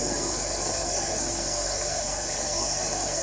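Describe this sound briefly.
Fiber laser marking machine running as it engraves a metal saw blade: a steady hum with a constant hiss.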